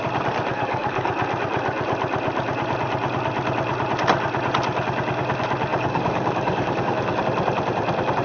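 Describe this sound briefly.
Motorcycle engine picked up by a microphone under the seat.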